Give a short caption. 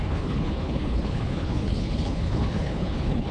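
Tour boat running under way: steady engine drone and rushing water along the hull.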